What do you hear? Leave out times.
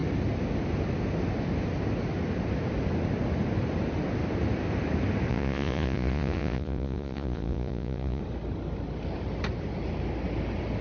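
Steady rush of ocean surf breaking on the shore, with wind rumble on the microphone.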